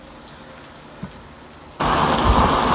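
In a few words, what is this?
noise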